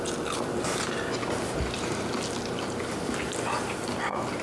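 People quietly chewing bites of fried lingcod fish cake: small soft mouth clicks and smacks, with one brief louder mouth sound about four seconds in.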